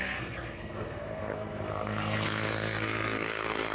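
An engine running steadily, getting louder about halfway through.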